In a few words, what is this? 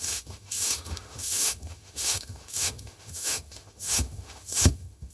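deburring tool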